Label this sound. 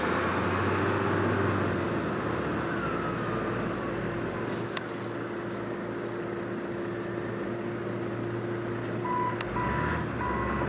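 reversing alarm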